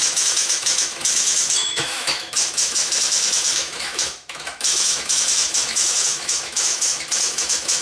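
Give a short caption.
1969 Smith-Corona Super Sterling manual typewriter being typed on at a quick, steady pace, its typebars clacking against the platen with a few brief pauses.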